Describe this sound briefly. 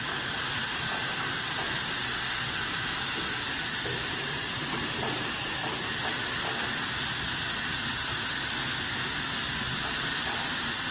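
Steady, even hiss of running workshop machinery with a faint low hum beneath, unchanging throughout.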